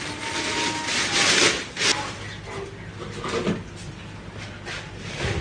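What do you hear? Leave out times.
Plastic bags rustling as they are handled, in several short bursts with a few light knocks, over a low steady hum.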